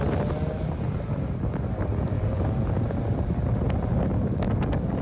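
Heavy wind buffeting on a microphone held out of a moving car's window, over the rumble of road and engine noise.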